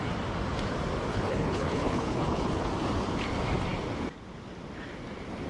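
Wind noise on the microphone over surf at the shoreline, a steady rough rushing that drops abruptly to a quieter level about four seconds in.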